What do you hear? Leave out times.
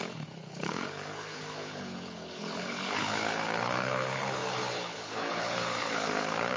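Off-road dirt bike engines revving repeatedly, the pitch climbing and dropping in a string of bursts with steadier running in between.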